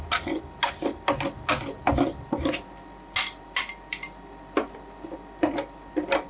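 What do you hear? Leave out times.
Metal spatulas tapping and scraping on a thin frozen ice cream layer on the steel cold plate of a roll ice cream machine as it is spread and smoothed flat.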